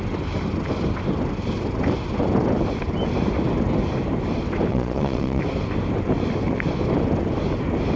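Wind buffeting the microphone, a steady low rumble with no clear pitch.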